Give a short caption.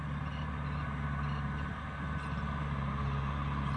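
Tractor engine running as the tractor drives across a wet paddy field, growing steadily louder as it approaches.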